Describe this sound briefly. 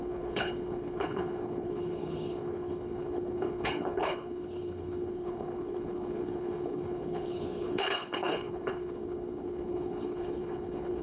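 Clatter of kitchen utensils and dishes.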